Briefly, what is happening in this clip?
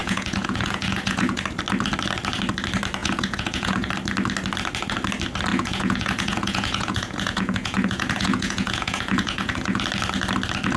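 Continuous fast typing on a custom gasket-mounted mechanical keyboard (AEBoards Constellation with a 1.5 mm aluminium plate and lubed Naevy r1.5 switches). It sits on a leather desk mat that damps the desk underneath, so the keystrokes come through as a dense, even stream of clacks.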